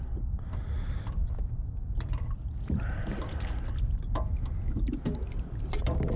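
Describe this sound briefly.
Water splashing and dripping off a landing net with a fish in it, with scattered knocks and rattles of gear against a plastic kayak. A steady low wind rumble on the microphone runs underneath.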